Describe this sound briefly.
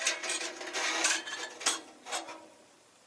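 Sheet-steel smokestack being fitted onto the steel barrel of a Char-Griller Smokin' Champ smoker.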